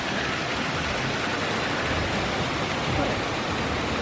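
Artificial waterfalls pouring over rockwork into a shallow pool: a steady rush of falling, splashing water.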